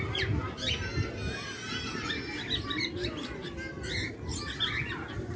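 A flock of cockatiels calling together: many overlapping short chirps and squawks, with a quick trill about half a second in, over a low background rumble.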